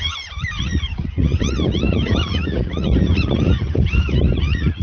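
Geese honking repeatedly, many short calls overlapping over a low rumble, with one low thump about halfway through.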